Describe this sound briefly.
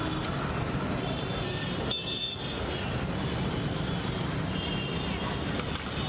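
Steady street traffic noise.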